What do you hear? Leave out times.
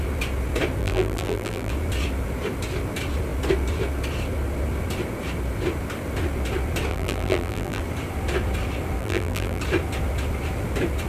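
Metal ladle clanking and scraping against a wok in irregular bursts, over the steady low roar of a gas wok burner and kitchen ventilation.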